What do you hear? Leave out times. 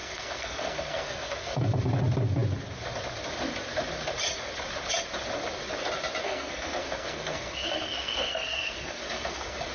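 Wooden gearing of a bullock-driven Persian wheel clattering steadily as a pair of bulls drive it round at a run.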